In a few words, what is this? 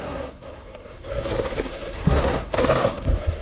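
pigeon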